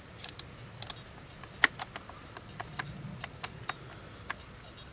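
Metal parts of a dismantled electric sailboat winch clicking and clinking as the gear and shaft assembly is handled and fitted together, a dozen or so separate clicks with one sharp click about two seconds in, over a low rumble.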